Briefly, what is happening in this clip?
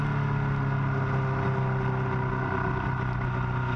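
Motorcycle engine pulling at road speed, with wind rush over the machine.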